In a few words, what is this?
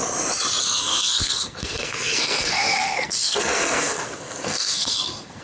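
breathing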